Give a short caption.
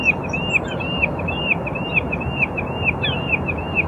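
Small birds chirping over a faint, steady hum of distant city noise.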